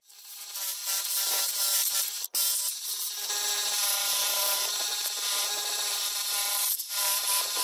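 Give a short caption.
Scroll saw blade cutting through a brass plate.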